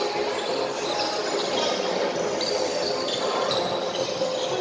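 Steady crowd chatter from spectators around a basketball court, with a basketball bouncing and short high squeaks of sneakers on the court floor.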